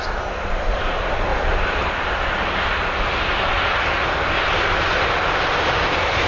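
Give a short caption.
Passing train.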